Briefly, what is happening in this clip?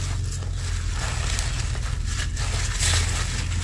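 Crackling and rustling of bunched leafy greens being sorted and tied on a woven plastic sack.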